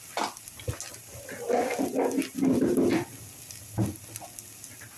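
A plastic spatula scraping and tapping in a frying pan, a few short knocks with a denser run of scraping in the middle, over a faint sizzle of spices and onions frying in oil.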